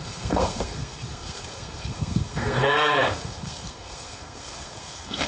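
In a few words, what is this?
sheep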